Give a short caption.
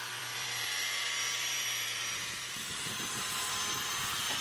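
Table saw ripping wooden planks: a steady motor hum under the loud noise of the blade cutting, its whine rising and falling as the wood is fed through.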